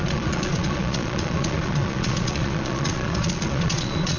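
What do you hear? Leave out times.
Oil sizzling in a frying pan as thin slivers of aromatics fry, with frequent sharp little pops and crackles throughout and a steady low hum underneath.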